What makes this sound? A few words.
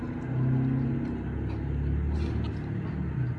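motor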